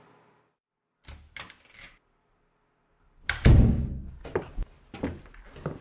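A few light clicks, then a heavy thump about halfway through, followed by a run of sharp knocks.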